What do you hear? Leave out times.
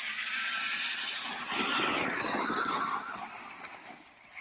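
Himoto Ziege electric RC buggy on a 3S LiPo, its motor and spur-gear drivetrain whining in a high pitch that rises and falls as it speeds up and slows.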